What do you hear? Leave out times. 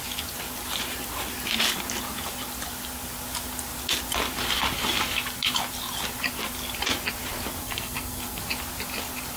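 A bite into a slice of pizza.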